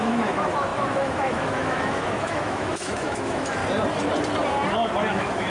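Busy restaurant kitchen ambience: indistinct voices over a steady rush of background noise, with a sharp metal clink a little past the middle followed by a few lighter ticks.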